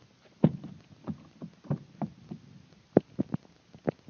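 Footsteps crunching over dry grass and leaves, a step about every third of a second. About three seconds in come a few sharper clicks as the rear door of a 2012 Hyundai Equus is unlatched and swung open.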